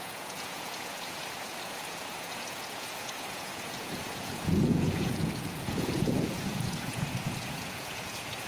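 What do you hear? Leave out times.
Steady rain falling as an even hiss.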